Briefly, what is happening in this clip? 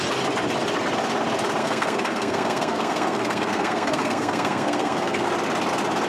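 Big Thunder Mountain Railroad mine-train roller coaster car running along its track at speed: a loud, steady rattling clatter with a rushing noise.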